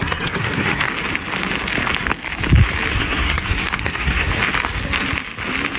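Footsteps crunching on a dirt-and-gravel trail, a steady run of small crackles and clicks, with one low thump a little under three seconds in.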